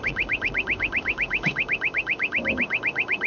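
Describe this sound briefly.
Uniden R7 radar detector sounding its Ka-band alert.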